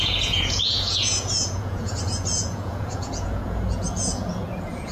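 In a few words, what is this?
bird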